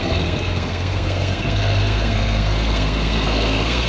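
Delivery truck's engine idling close by, a steady low rumble that grows a little stronger about one and a half seconds in, over street noise.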